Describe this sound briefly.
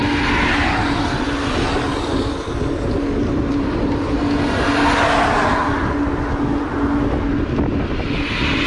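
Motorbike running at steady road speed with continuous wind and road noise.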